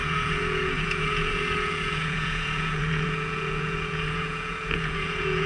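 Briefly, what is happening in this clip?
Skid steer engine running steadily under hydraulic load while its firewood-splitter attachment is worked, the level swelling and easing a little. A few sharp knocks.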